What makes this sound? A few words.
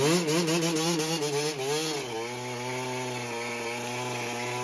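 dirt bike engine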